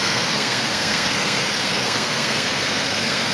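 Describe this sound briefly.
Small waterfall: white water pouring over rock ledges makes a steady, loud rush that does not change.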